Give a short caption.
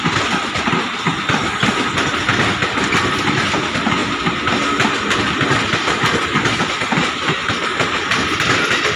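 KRL Commuter Line electric multiple unit running past on the nearby track, a continuous rumble of wheels on rail with many rapid clattering clicks over rail joints.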